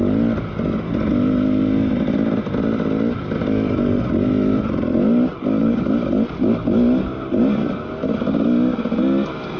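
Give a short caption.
Dirt bike engine being ridden along a rough singletrack.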